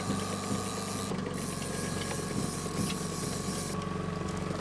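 Fishing gear being wound in with a rapid mechanical clicking, over the steady running of the boat's outboard motor. The clicks are thicker in the last second or so.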